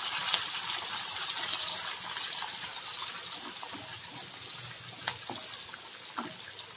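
Sliced onions sizzling in hot oil in a kadai as they are stirred with a wooden spatula; the sizzle fades gradually, and a few light clicks of the spatula against the pan come in the second half.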